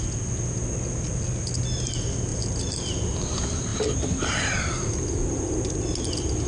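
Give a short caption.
Outdoor ambience: a steady high insect drone with a few short, falling bird chirps and a brief warble.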